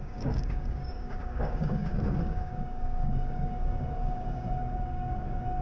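JR West 681 series limited-express motor car pulling away from a stop, heard from inside the car. A knock and a low rumble build to their loudest about one and a half seconds in. Then a steady whine from the VVVF inverter and traction motors sets in as the train starts to move.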